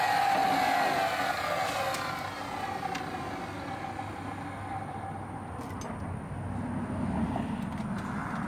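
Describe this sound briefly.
Chop saw with a metal-cutting blade.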